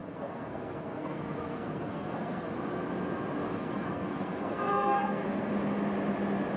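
Steady rumble of a diesel fire engine idling in its station bay against street traffic, with a short horn toot about four and a half seconds in.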